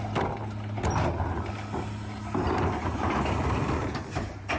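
Recycling carts being tipped and shaken out into the hopper of a McNeilus split rear-loader garbage truck: sharp plastic knocks of the carts against the tippers and a rattling clatter of recyclables falling in, over the truck's idling diesel engine.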